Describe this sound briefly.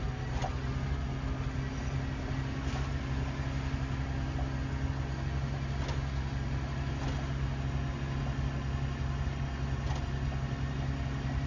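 CAT D6N crawler dozer's diesel engine running steadily, heard from inside the cab. Scattered sharp clicks sound over it.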